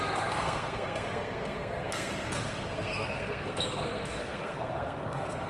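Badminton rackets striking a shuttlecock in a rally: sharp hits spaced a second or two apart, ringing in a large reverberant hall over steady background voices.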